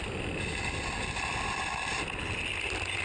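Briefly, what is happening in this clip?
Steady rush of wind and road noise from a moving bicycle, picked up by a seatpost-mounted GoPro in its housing, with a few sharp knocks along the way.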